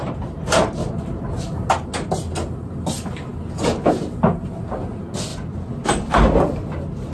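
Scattered clicks, knocks and rustling of a person moving about a workshop and handling things, including an apron taken off its wall hook. The loudest is a single heavy knock about six seconds in, like a door or cabinet bumping shut.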